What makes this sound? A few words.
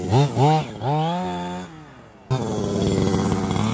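RC car engine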